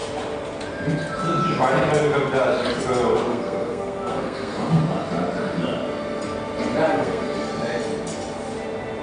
dresden airport, gambling & internet joint.
recorded apr 26th, 2009.
Eads EFW, Dresden, Germany